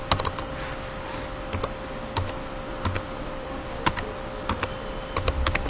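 Typing on a computer keyboard: faint, irregular key clicks over a faint steady hum.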